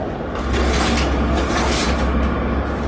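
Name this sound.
handling noise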